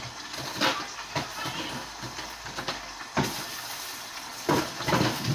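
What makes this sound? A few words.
kitchen cupboard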